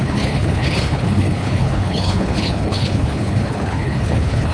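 Steady low outdoor rumble, with a small bird chirping several short times over it.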